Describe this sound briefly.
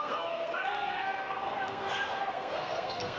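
Basketball game sound in a gym: a ball bouncing on the court amid many crowd voices and shouts.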